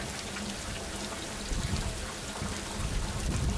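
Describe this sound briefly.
Steady rain falling, a continuous hiss full of fine drop patter.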